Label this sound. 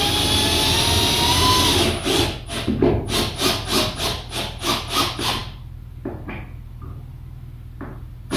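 scraping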